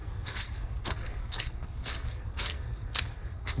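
Footsteps on a muddy dirt track, an even pace of about two steps a second, over a steady low rumble.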